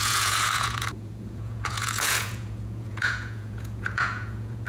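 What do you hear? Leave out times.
Small plastic and pearl beads rattling and clattering as they are shaken from containers and dropped into a glass dish of slime, with clicks from small plastic containers being opened. The sound comes in separate bursts, some a fast run of ticks.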